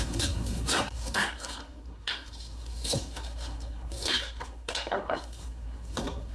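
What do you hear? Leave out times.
A golden retriever eating from a bowl: irregular clinks and knocks of the bowl as it eats.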